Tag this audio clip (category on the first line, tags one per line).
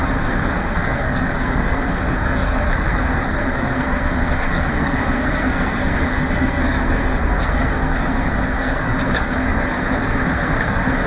Soundscapes > Nature
data-to-sound
natural-soundscape
field-recording
modified-soundscape
soundscape
raspberry-pi
sound-installation
alice-holt-forest
nature
Dendrophone
phenological-recording
artistic-intervention
weather-data